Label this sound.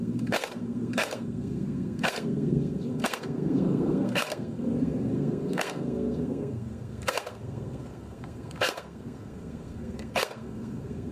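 airsoft gun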